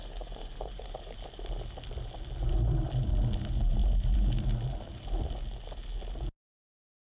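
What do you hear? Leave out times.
Underwater sound through a camera housing.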